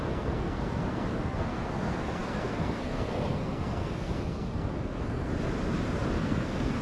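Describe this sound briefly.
Black Sea surf breaking on a pebble beach.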